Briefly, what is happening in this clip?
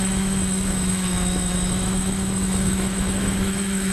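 DJI Flamewheel F450 quadcopter's motors and propellers humming steadily in flight, heard through its onboard camera, with a thin steady high whine above.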